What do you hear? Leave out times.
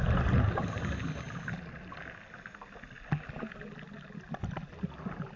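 Scuba regulator breathing heard underwater.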